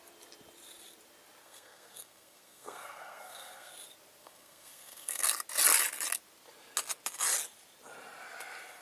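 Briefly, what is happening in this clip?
Hand work on brickwork: intermittent scrapes and rubs of tools against brick and mortar.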